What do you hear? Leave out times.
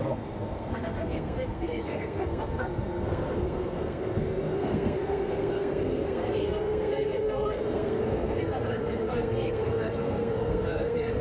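A New York City subway train running, heard from inside the car.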